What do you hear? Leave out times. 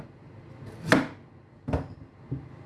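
Chef's knife chopping beetroot stems and greens on a cutting board.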